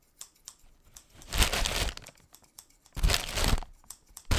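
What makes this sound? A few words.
straw rustling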